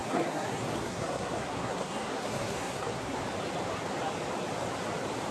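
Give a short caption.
Steady rushing of water from a FlowRider sheet-wave surf machine: a thin sheet of water pumped up and over the sloped ride surface.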